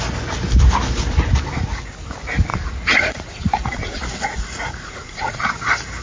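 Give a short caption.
Boerboel mastiffs sniffing and snuffling close by.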